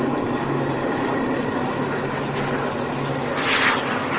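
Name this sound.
engine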